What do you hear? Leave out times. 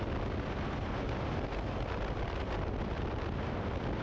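Wind rushing over the GoPro microphone on a Jawa 42 motorcycle cruising at about 60 km/h, with the single-cylinder engine running steadily underneath. The sound stays constant, with no gear changes or revving.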